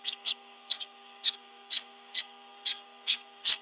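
Hatching duckling peeping: short high-pitched peeps repeating about two or three times a second, over a steady electrical hum.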